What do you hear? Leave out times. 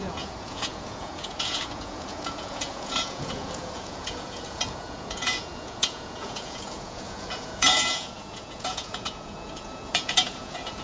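Metal workpieces clinking and clattering as they are handled and set into the polishing machine's fixture plate: irregular sharp metallic clinks over a faint steady machine hum.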